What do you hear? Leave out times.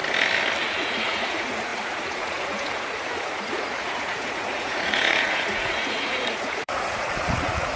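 Steady rush of a river flowing by.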